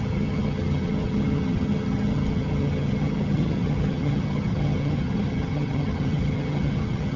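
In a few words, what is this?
machine hum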